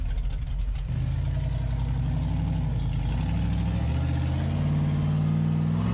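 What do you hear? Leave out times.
Rock-crawler buggy's engine running under load on a steep rock ledge.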